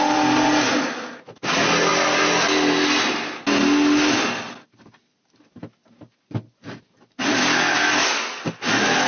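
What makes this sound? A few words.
jigsaw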